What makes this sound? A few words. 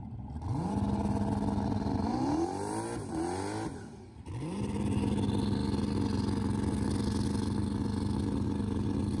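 car engine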